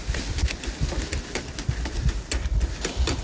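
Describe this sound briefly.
Irregular sharp crackles and pops from a salmon fillet grilling in a wire basket over oak charcoal embers.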